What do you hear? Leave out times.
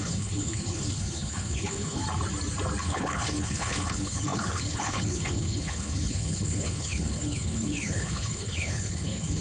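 Rustling and light splashing of dogs pushing through wet, weedy vegetation.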